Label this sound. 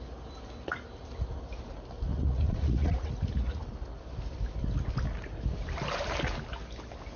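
wading water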